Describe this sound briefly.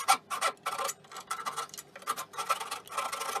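Western backsaw cutting oak in several spells of quick rasping strokes, with knocks and clicks of tools and wood being handled on the workbench in between.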